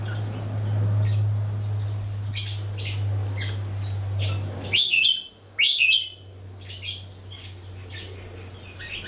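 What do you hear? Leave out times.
A caged black-collared starling calling: a long run of short chirps and whistles mixed with harsh squawks.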